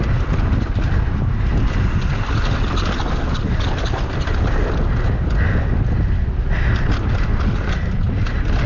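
Mountain bike ridden fast down a rough dirt trail: wind buffeting the action camera's microphone with a steady low rumble, and many short clicks and rattles as the tyres and bike run over dirt and rock.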